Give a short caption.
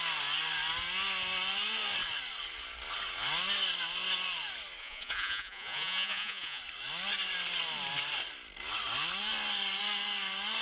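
Small two-stroke top-handle chainsaw cutting through dead palm fronds.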